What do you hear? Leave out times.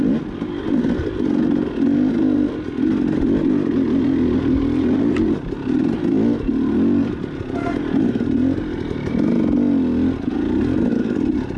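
Enduro dirt bike engine being ridden hard.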